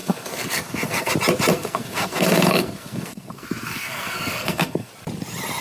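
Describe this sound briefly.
Cordless drill driving screws into pine boards.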